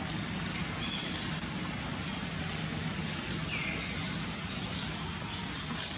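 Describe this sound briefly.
Steady low outdoor background rumble.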